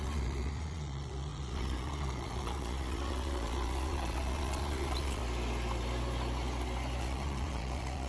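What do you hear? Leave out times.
Komatsu bulldozer's diesel engine running steadily under work.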